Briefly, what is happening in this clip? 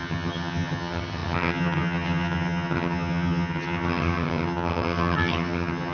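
Wind rushing over the camcorder microphone on a ship's open deck, a heavy low rumble.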